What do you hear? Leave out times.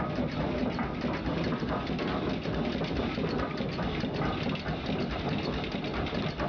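Steam donkey engine running steadily, its shaft and flywheel turning, with a fast, even beat over a hiss.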